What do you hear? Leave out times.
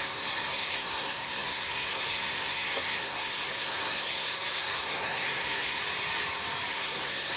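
Sawmill band saw running steadily and cutting timber as a long slab is fed through the blade: a continuous, even sawing noise.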